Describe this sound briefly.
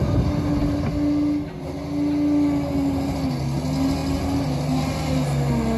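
Liebherr PR 746 crawler dozer working: its engine and hydrostatic drive run steadily, with the pitch dipping briefly several times under load. Clanking and knocking run through it.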